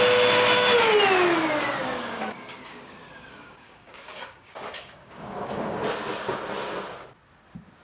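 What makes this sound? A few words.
vacuum cleaner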